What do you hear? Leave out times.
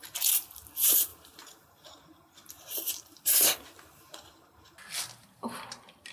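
Close-miked eating of japchae glass noodles.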